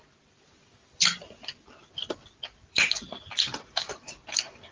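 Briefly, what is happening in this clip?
A person chewing crunchy Goldfish cheddar crackers close to the microphone: a few separate crisp crunches early on.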